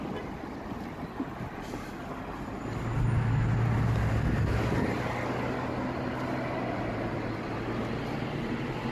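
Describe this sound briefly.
Road traffic passing on a busy street.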